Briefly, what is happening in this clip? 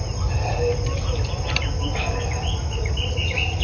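Steady high-pitched chorus of insects, unbroken throughout, with scattered short chirps and a low rumble beneath.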